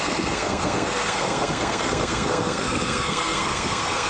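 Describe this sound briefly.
Rotary tub-type stalk crusher running steadily under load, shredding crop stalks as they are fed in. The sound is a loud, even, dense noise with a low hum underneath.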